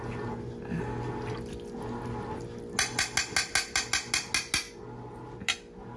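Metal serving spoon tapping quickly against a plate, about a dozen sharp taps in an even run of some six a second, then one more tap a second later.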